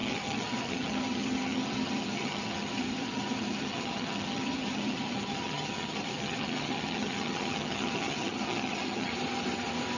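Kitchen towel paper rewinding machine running: a steady mechanical hum with a strong high hiss and a few steady tones.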